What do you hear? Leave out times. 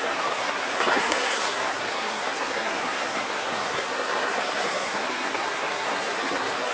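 Salmon River current flowing over a shallow riffle in a steady rush of water.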